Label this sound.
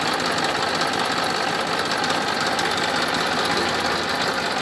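engine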